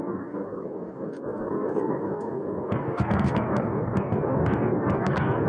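Air defence fire: a loud, dense rumble of gunfire and blasts, joined about two and a half seconds in by a rapid run of sharp cracks.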